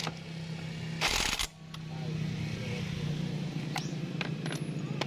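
A short, loud burst from a power tool, most likely an impact wrench, on the clutch-bell nut of a scooter's CVT. It comes about a second in, over a steady low mechanical hum, with a few sharp clicks later on.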